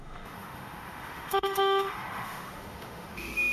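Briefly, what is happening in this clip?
Car and truck horns, among them a Dodge Ram pickup's and a Jaguar's, each pressed for a short toot. Several are quick double toots, about eight in all, one vehicle after another over engine and cabin noise.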